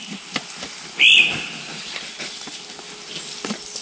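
A bird gives one short, loud, arching call about a second in, over a faint hiss and a few light clicks.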